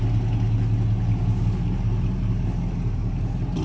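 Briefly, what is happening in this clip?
Late-1960s Chevrolet C10 pickup's engine running with a steady, even rumble.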